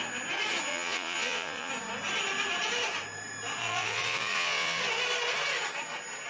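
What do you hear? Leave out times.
Electric motor and gears of a Traxxas TRX-4 Mercedes G 500 RC scale crawler whirring as it is driven, the pitch rising and falling with the throttle.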